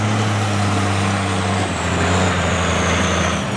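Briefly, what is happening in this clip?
Lifted Ford mud truck on tractor-tread tyres running hard through a mud pit, its engine held at high revs with the pitch creeping slowly upward.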